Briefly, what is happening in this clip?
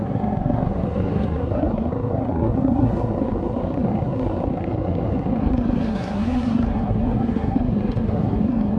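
A small marine engine running steadily at a nearly constant pitch, with water and wind rushing past.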